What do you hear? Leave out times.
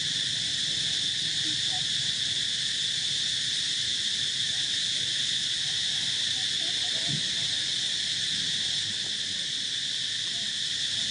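A steady, dense chorus of insects: a high-pitched drone that holds without a break.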